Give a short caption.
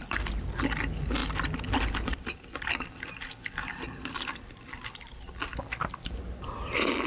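A person eating spicy cold noodles close to the microphone.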